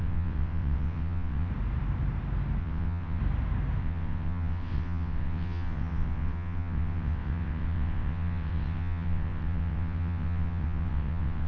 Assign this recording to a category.
Soundscapes > Urban